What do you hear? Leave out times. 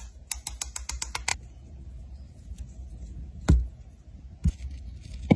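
A metal lipstick tube being shaken and tapped to empty out sand.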